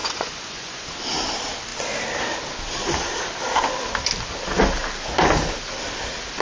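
Footsteps and scattered knocks and scuffs of someone moving through an empty room, with two sharp clicks near the end.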